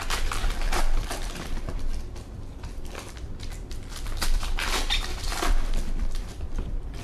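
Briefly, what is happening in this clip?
Plastic wrappers of baseball card packs being torn open and crinkled by hand.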